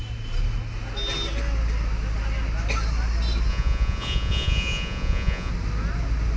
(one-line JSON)
{"title": "Dharwad, Old bus station, Bus departure", "date": "2009-10-20 14:09:00", "latitude": "15.46", "longitude": "75.01", "altitude": "720", "timezone": "Asia/Kolkata"}